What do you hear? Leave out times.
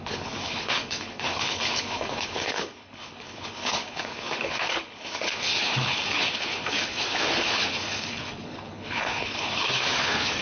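Bubble wrap and a cardboard box being handled while bubble-wrapped plates are unpacked: plastic crinkling and rustling in irregular bursts, with occasional short knocks.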